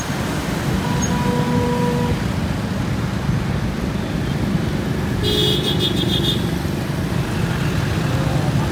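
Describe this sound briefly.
Steady engine and road noise from riding a motor scooter slowly through street traffic, a low continuous rumble with other motorbikes running nearby.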